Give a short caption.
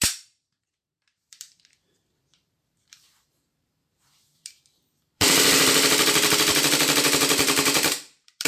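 KJW KP-18 gas-blowback airsoft pistol firing: two single shots.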